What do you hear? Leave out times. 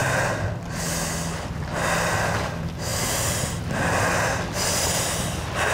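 Puppeteers audibly breathing in and out together as the vocalised breath of a fabric puppet.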